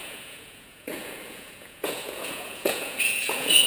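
Tennis balls struck by rackets in a rally, three or four sharp pops about a second apart, each echoing in the large indoor tennis hall. A short high squeak comes near the end.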